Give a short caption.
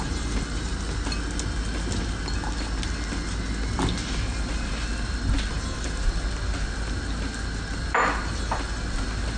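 Saucepan of broth simmering on a gas stove with a steady faint hiss, while chunks of radish are dropped in by hand, making scattered soft clinks and plops.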